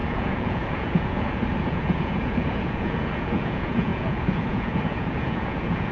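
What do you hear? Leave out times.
Passenger train running along the track, heard from an open coach door: a steady rumble of wheels on rail mixed with rushing air, with frequent light, irregular clicks.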